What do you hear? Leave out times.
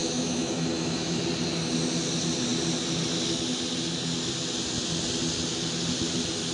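ATR 72-600 twin turboprop's engines and propellers running steadily as the aircraft taxis in: a constant droning hum with a high turbine hiss and whine.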